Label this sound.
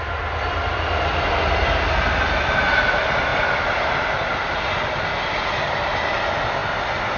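freight train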